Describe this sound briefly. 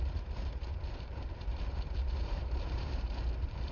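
Piaggio MP3 500 three-wheeled scooter under way, its single-cylinder engine running steadily. A steady rush of wind and road noise and a low buffeting rumble of wind on the microphone run over it.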